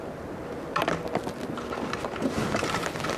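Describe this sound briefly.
Snow crunching and crackling.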